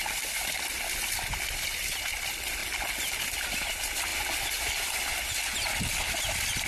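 A pair of bullocks and a plough squelching and splashing through a flooded paddy field: hooves pulling through wet mud, with a few louder splashes about two-thirds of the way in, over a steady outdoor background.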